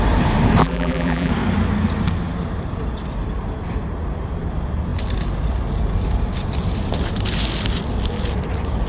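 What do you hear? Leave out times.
Steady low rumble of street traffic.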